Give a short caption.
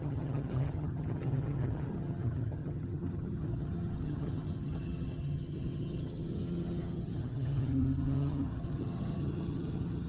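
Onboard sound of a race-tuned Lambretta two-stroke scooter engine held at high revs, its pitch climbing slowly as it pulls along the straights, over a steady rush of wind and road noise.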